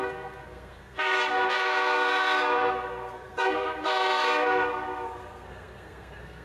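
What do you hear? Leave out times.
Diesel locomotive air horn sounding four blasts: short, long, short, long, roughly the grade-crossing warning pattern. After the horn.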